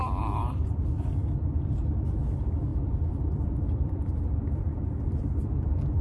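Steady low rumble of a car driving, heard inside the cabin: road and engine noise with no change in pace.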